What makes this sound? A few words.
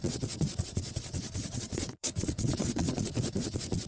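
scribbling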